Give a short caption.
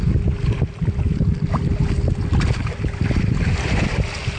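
Wind buffeting the microphone with a heavy rumble, over crackling and rustling from plastic bags being handled as fish are pushed into them.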